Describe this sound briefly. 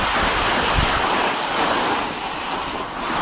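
Wind buffeting the microphone.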